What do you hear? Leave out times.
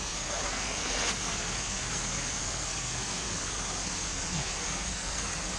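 Textile motorcycle jacket rustling as it is handled and put on.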